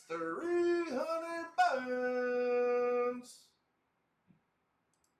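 A man's voice singing three long, drawn-out notes, the middle one higher, that stop about three and a half seconds in. Near silence follows for the rest.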